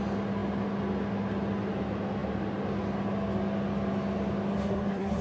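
A steady machine hum: one low droning tone under an even rushing noise, as from an electric motor or fan running. A faint higher tone joins about two and a half seconds in.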